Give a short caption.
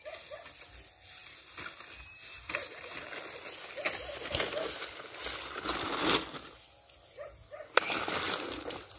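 Sand and cement being poured from woven plastic sacks into a metal basin for mixing concrete: a rushing pour with the sacks rustling.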